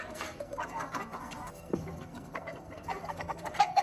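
Flock of chickens clucking, with a louder short call just before the end.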